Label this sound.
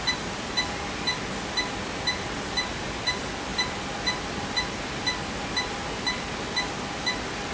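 test tone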